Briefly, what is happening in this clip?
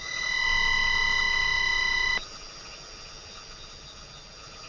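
Pickup-coil recording of a Class 333 EMU's Siemens SIBAS 32 IGBT VVVF traction inverter: a steady whine from its 1 kHz asynchronous PWM carrier.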